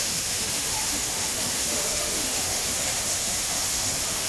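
Steady background noise with a low hum and hiss. Faint, indistinct voices can be heard in it about two seconds in.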